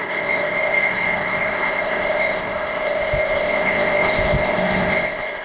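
A steady mechanical whirring with a high whine in it, starting abruptly and dropping slightly in level near the end.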